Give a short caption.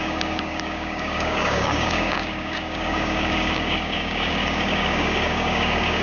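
John Deere 1023E's three-cylinder diesel engine idling steadily while the backhoe's hydraulic control levers are worked.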